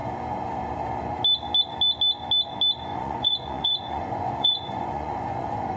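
Keypad of a Simplex 4100 fire alarm control panel beeping as its menu keys are pressed: about nine short, high beeps at uneven intervals, bunched from about a second in to near the end, over the steady hum of a loud room.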